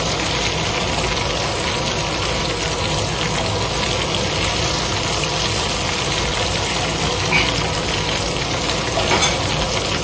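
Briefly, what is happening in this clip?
Spice-marinated fish pieces frying in hot oil in a wok, a steady sizzle.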